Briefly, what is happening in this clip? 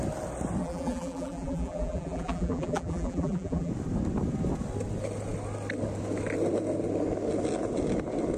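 Skateboard wheels rolling over rough concrete, a steady rumble, with a couple of sharp knocks.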